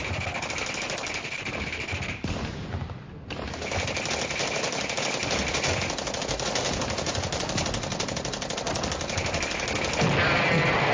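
Airsoft guns firing rapid full-auto bursts: a fast, continuous clatter of shots that dips briefly about three seconds in.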